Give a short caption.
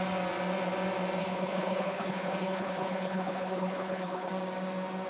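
Quadcopter drone's propellers and motors humming steadily in flight, a buzzing drone with several fixed pitches over a rushing hiss, slowly growing fainter.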